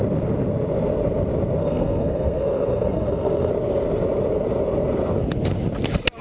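Longboard wheels rolling steadily over asphalt, then a crash about five and a half seconds in: a few sharp knocks and scrapes as the board and rider go down, followed by a short cry near the end.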